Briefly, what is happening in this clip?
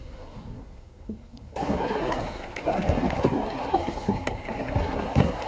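Water slapping and splashing against a kayak's hull as it moves through choppy water.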